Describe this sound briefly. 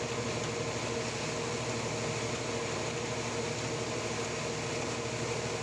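Sawmill machinery running steadily, an even mechanical hum with a constant whine.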